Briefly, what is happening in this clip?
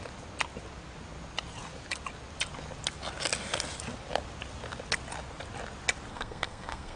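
Close-up eating sounds: biting into and chewing the charred skin and meat of a grilled pig head, with many sharp crunching clicks and several louder bursts of tearing and crunching.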